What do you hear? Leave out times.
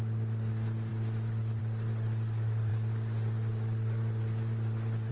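Jet ski engine running steadily at low speed, a constant low drone with a steady hiss over it.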